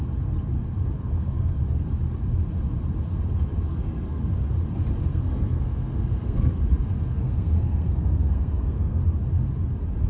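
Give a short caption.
Steady low rumble of a car driving along a city street, heard from inside the cabin: engine and tyre noise.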